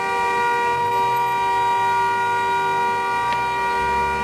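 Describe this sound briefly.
A car horn stuck on, sounding one loud, unbroken multi-note tone, typical of a horn shorted out in a burning car.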